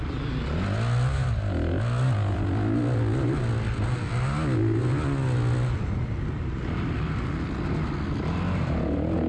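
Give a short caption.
Several motocross dirt bikes racing, their engines revving up and falling back over and over, overlapping one another.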